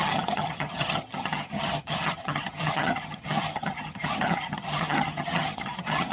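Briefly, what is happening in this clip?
Cabbage being shredded on a kraut board: the sliding box is pushed back and forth over the steel blades in a rapid run of scraping, slicing strokes.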